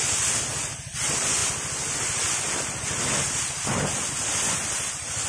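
Dry rice straw rustling as it is gathered up by hand, over a steady rumble of wind on the microphone.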